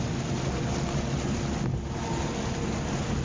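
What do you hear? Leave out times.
Motorboat engine running under way while towing a water skier, with water rushing past the hull and wind on the microphone.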